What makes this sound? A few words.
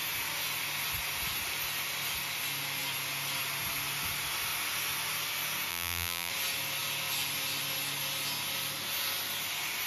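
angle grinder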